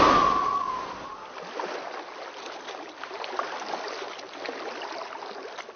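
A swelling whoosh peaks right at the start and fades over about a second and a half. It gives way to small waves lapping and gurgling, with many light irregular splashes, against the hull of a sailing catamaran.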